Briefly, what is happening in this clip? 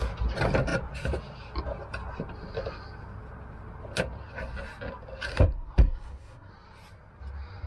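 Laminate floor plank handled and laid against the van's floor, with scattered light knocks and scrapes of the board.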